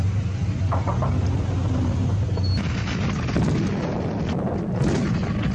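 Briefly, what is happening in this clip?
Artillery and gunfire in the open desert.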